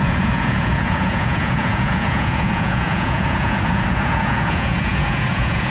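Steady road and engine noise inside a moving car's cabin, with a deep rumble.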